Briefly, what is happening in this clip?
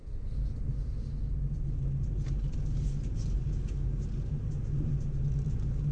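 Cabin sound of a BMW X4 M40i driving over a dirt trail.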